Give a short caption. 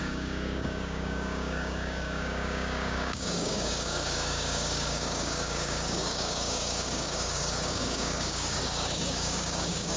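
Gas-engine pressure washer (Black Max) running steadily under load.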